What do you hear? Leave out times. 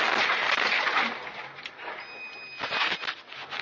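Car tyres on a wet road heard from inside the cabin.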